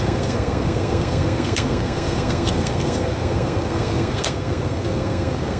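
Two short, sharp clicks about two and a half seconds apart, with a few fainter ticks, over quiet room tone: cardstock game cards being laid down one at a time on a wooden table.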